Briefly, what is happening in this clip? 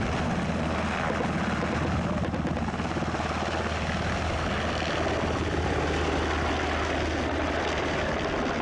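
Sikorsky UH-60M Black Hawk helicopter running close by.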